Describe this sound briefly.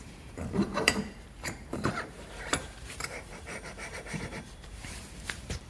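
Metal parts of a scooter variator being handled and fitted by hand: scattered clinks and knocks, a few with a short metallic ring, and light scraping of the pulley halves against the crankshaft and each other.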